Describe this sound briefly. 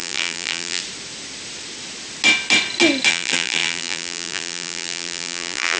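Plastic container tapped repeatedly on the rim of a stainless-steel saucepan to knock the last sugar out, in two quick runs of about six light, ringing taps.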